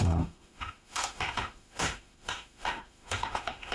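Typing on a computer keyboard: an uneven run of single keystrokes as a short line of text is entered.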